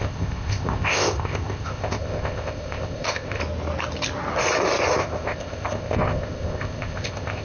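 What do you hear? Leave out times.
Close-miked chewing of spicy noodles.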